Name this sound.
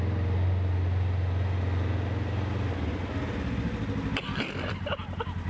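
UTV engine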